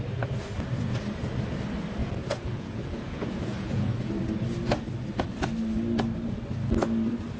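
Cleaver chopping through roast duck onto a thick wooden chopping block: a handful of sharp chops at irregular spacing, a second or two apart, over a steady low rumble.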